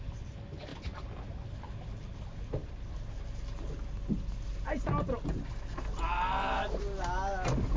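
A steady low rumble of wind and water around a small boat. About halfway through, men's voices call out without clear words, getting louder toward the end.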